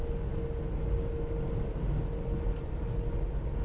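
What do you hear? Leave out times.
Jet airliner cabin noise while taxiing: a steady loud low rumble from the engines, with a steady hum running through it.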